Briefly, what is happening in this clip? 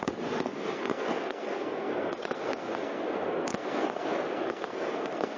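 Fireworks going off without a break: a dense, continuous crackle with many sharp bangs scattered through it.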